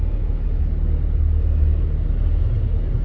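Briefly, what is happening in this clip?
Steady low rumble of an idling train engine in a railway station.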